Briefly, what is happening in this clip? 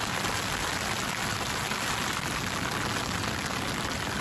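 Heavy rain pouring steadily onto the water of a flooded rice paddy, an even hiss with no letup.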